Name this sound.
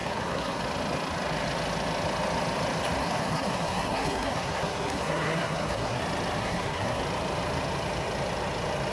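tractor engine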